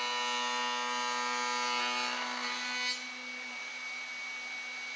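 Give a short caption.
Router running on a router table, spinning a 45-degree lock miter bit, with a steady high motor whine and the rasping of boards being fed through the cut.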